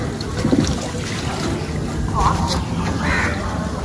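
Water splashing and dripping off a fishing net as it is hauled up out of river water, over a steady low rumble.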